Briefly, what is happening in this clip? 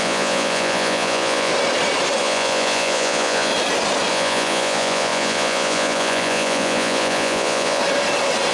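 Railroad cars rolling past on the main line: a steady rush of steel wheels on rail, with faint high squealing tones from the wheels.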